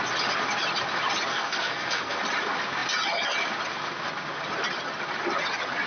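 Steady rush of heavy rain and floodwater noise heard from inside a car wading through a flooded street, with a louder splashing burst about two and a half seconds in.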